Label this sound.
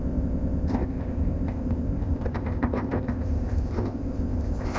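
excavator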